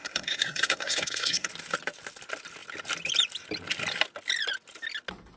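Cardboard boxes being torn open and stiff plastic packaging crinkling and rustling as gingerbread house kits are unpacked, a busy run of quick crackles with a few short squeaks.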